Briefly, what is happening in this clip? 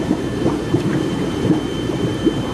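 Water in an eel-rearing tank bubbling and splashing, a dense steady crackle of small splashes, with a faint steady high tone underneath.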